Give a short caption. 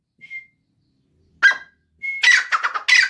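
Grey francolin calling.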